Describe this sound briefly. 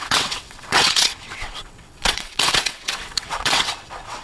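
Benelli M2 semi-automatic shotgun firing a fast string of shots at steel targets.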